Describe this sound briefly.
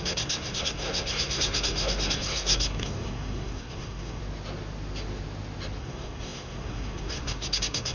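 Marker tip rubbing on cardstock in quick, short colouring strokes: several runs of faint scratchy strokes with pauses between them.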